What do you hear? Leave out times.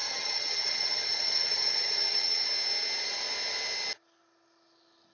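Milwaukee M18 cordless belt sander, hooked to a dust-extraction hose, sanding a cabinet's wooden edge down to a scribed line.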